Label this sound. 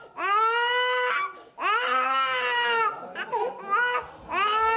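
child crying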